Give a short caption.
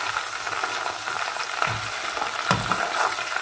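Hot oil in a deep pot frying with a steady sizzle as whole green chillies are lifted out with metal tongs.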